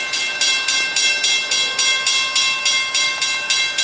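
Railroad grade-crossing warning bell ringing steadily, about three and a half strokes a second, while the crossing signals are activated.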